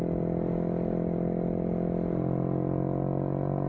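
Yamaha XSR 155's single-cylinder engine running steadily under way. Its note steps down slightly in pitch a little over halfway through.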